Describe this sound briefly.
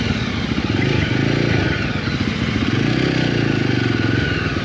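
Motorcycle engine running while being ridden slowly.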